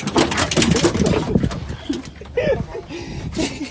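Agitated piglet grunting: a fast, harsh run of grunts for about the first second and a half, then a few scattered grunts.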